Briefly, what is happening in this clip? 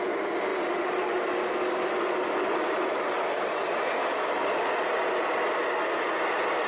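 Radio-controlled scale model trucks running, a steady mechanical rumble with a wavering engine-like tone.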